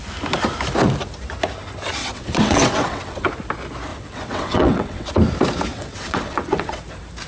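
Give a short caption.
Scattered light clicks and knocks of hard plastic being handled: push-pin fasteners pressed home into a Can-Am Defender's plastic front fender panel.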